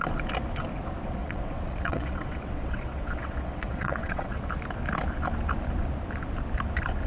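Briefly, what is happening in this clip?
Red fox eating from a shallow dish.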